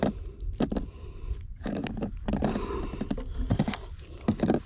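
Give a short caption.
Wind buffeting the microphone, with scattered clicks and rustles from hands handling fishing line, a plastic tackle box and pliers.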